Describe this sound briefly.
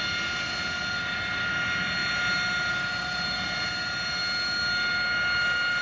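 AV-8B Harrier II's Pegasus turbofan running at taxi idle.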